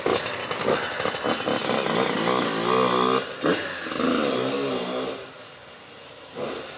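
Yamaha YZ85 two-stroke engine being revved: quick sharp blips at first, then two rising revs about two and three and a half seconds in. It drops away to a low running sound about five seconds in.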